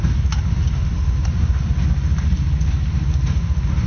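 Heavy rain falling, with scattered sharp drip clicks, over the steady low rumble of a passing train.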